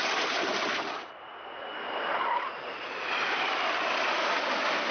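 Jet noise from Northrop F-5E Tiger II fighters, each powered by twin General Electric J85 turbojets, flying past. A loud, rough roar cuts off about a second in and gives way to a quieter jet roar with a high whine, which swells as the four-ship formation passes.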